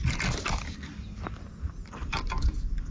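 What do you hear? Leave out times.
Handling noise from a spinning rod and reel.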